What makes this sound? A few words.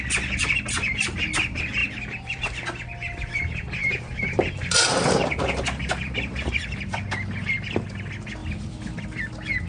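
duck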